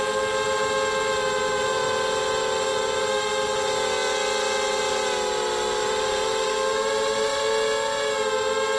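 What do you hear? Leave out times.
Brushless motors and propellers of a 250-size FPV mini quadcopter whining steadily, the pitch rising and falling as throttle is added and reduced.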